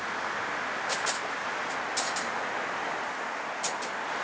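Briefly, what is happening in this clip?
City street traffic: a steady wash of road noise with cars driving past.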